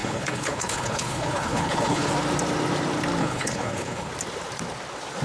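A boat motor running steadily, slowly fading toward the end, with a few sharp clicks over it.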